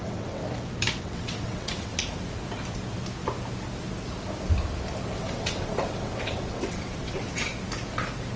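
Dalmatian chewing and tearing at a large chunk of raw meat: irregular wet smacks and clicks of jaws and teeth, over a faint steady low hum.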